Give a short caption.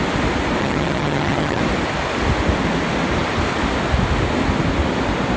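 Shallow ocean surf washing over sand, a steady hiss of water, with wind buffeting the microphone.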